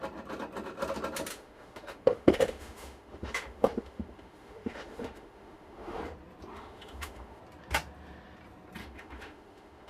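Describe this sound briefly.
Irregular clicks and knocks of circuit boards and the metal chassis of an HP 5328A frequency counter being handled and worked loose by hand during disassembly.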